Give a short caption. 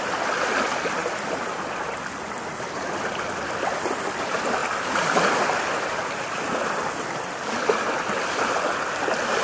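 Ocean waves breaking and washing up a shore.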